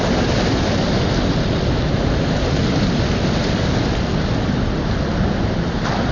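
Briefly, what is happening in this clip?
Ocean waves breaking against a stepped seawall and surf washing in, a steady rushing roar that swells louder several times as waves hit, with wind buffeting the microphone.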